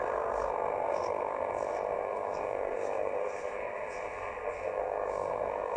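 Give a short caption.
Yaesu portable transceiver's speaker putting out steady buzzing interference noise on the 6 m band in USB mode, with a few steady tones in it; the QRM holds the S-meter at about S8 and would mask weak signals.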